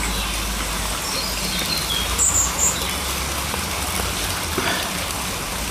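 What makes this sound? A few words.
outdoor ambience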